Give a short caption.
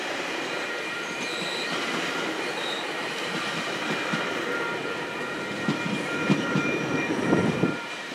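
GO Transit bilevel commuter coaches rolling past on the rails, with clicking over the rail joints and steady high-pitched wheel squeal.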